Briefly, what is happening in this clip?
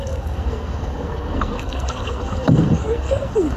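Canoe being paddled on calm water: faint paddle strokes and water around the hull.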